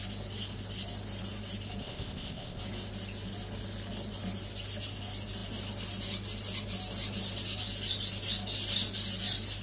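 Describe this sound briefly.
Steel chef's knife blade stroked back and forth on a wet Naniwa Aotoshi 2000-grit whetstone, a rhythmic scraping rasp of quick repeated strokes as the blade's face is ground and blended.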